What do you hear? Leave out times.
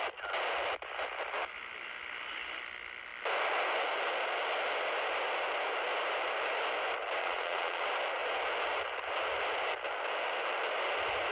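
Handheld CB radio receiver hissing with open-squelch static on the 27 MHz band as it is stepped through channels.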